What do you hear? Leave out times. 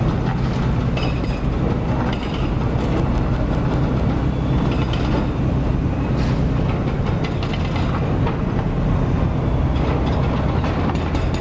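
Construction machinery: diesel excavator engines running, with the rapid, steady pounding of an excavator-mounted hydraulic breaker hammering rock.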